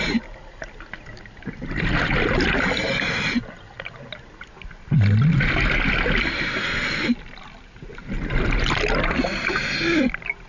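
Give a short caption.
Scuba diver breathing through a regulator.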